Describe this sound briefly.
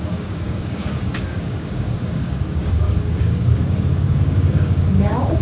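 Transit bus running, heard from inside the passenger cabin.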